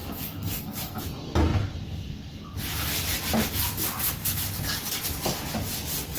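A cloth rubbing back and forth over a kitchen countertop in quick repeated wiping strokes, getting louder about two and a half seconds in. A single sharp knock sounds just under one and a half seconds in.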